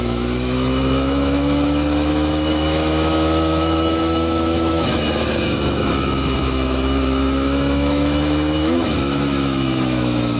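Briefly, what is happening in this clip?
Dirt bike engine under way, its revs climbing and falling back again and again as the rider rides on.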